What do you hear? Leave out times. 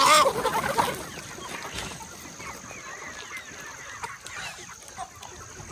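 A flock of young chickens clucking and calling.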